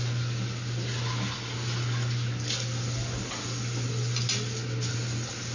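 Steady hiss with a low steady hum underneath, and a sharp click about four seconds in.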